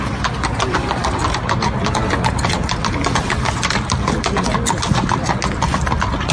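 Hooves of two horses walking on stone paving, a quick uneven clip-clop that grows louder as the horses come closer.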